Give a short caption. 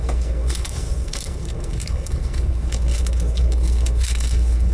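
Steady low rumble heard inside the passenger car of a Sapsan high-speed electric train running at speed, with a few scattered short clicks and ticks.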